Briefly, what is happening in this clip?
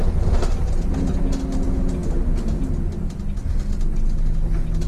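City bus running along a street, heard from the driver's cab: a steady engine and drivetrain hum with road noise.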